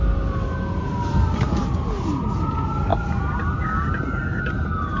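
A siren wailing in slow rising and falling sweeps, several overlapping, over a steady low rumble of traffic and idling car noise.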